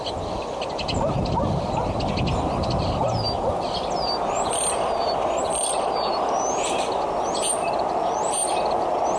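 Small birds calling over steady outdoor background noise, with a sharp, high, downward-sweeping note repeated about once a second through the second half. A low rumble runs from about a half to three and a half seconds in.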